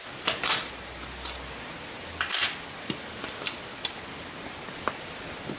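A few small metallic clicks and clinks from the revolver's parts being handled as its trigger-guard screws are taken out and the grip frame loosened: two light clicks in the first second, a louder one about two and a half seconds in, then a few faint ticks.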